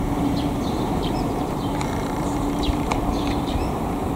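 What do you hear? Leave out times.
Birds chirping in short, scattered high calls over a faint steady hum and low outdoor background noise.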